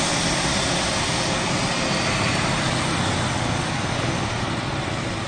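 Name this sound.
bus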